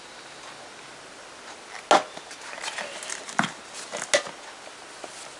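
Handling noises: one sharp knock about two seconds in, then rustling and two lighter knocks, with no keyboard notes played.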